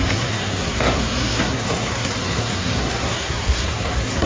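Meat sizzling gently in its own juices in a stainless steel pot on a gas stove, a steady soft hiss with a couple of faint clicks.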